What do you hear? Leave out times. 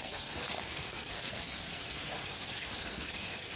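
A dog licking and chewing food crumbs off a wooden board.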